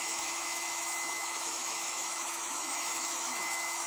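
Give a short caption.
Hand-held blow dryer running steadily.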